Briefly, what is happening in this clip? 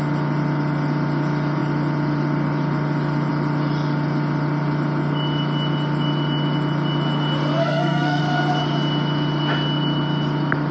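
Steady interior drone of an LIRR M7 electric commuter car, a constant low hum that holds even throughout.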